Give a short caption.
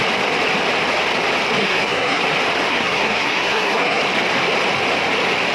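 Fast, murky stream water rushing over rocks in small rapids, a steady unbroken rush.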